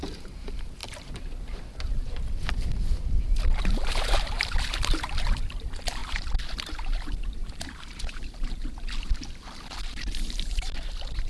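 A hooked redfish thrashing and splashing at the water's surface beside a kayak, loudest from about four seconds in, over a steady low rumble, with scattered sharp clicks and knocks.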